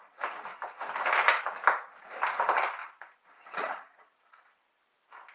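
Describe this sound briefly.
Metal clinking and scraping as a steel lag bolt is worked in a bench vise.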